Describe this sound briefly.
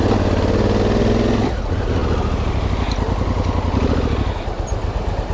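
Motorcycle engine running while being ridden.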